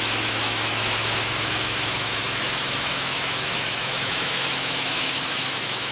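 Pressure washer running steadily: the hiss of its high-pressure water jet over an even, low motor hum.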